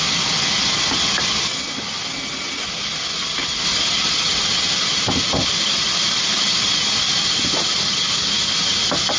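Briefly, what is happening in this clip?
Sawmill machinery running with a steady, loud hiss, mostly high in pitch, and a few faint knocks.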